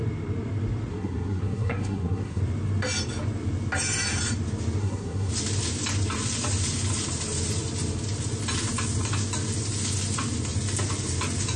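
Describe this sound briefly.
Sliced mushrooms sizzling as they fry in oil in a frying pan, stirred and turned with tongs, with a few sharp clacks of the tongs on the pan over a steady low hum.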